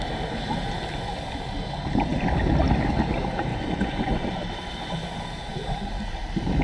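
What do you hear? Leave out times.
Scuba regulator exhaust bubbling underwater as a diver breathes.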